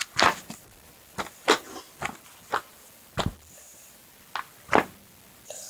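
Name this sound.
handling noise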